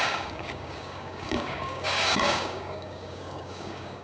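Two sharp knocks about a second apart, the second louder: a plate knocking against a plastic stool as it is nudged during eating.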